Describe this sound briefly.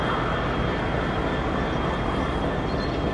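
Train running past on the line.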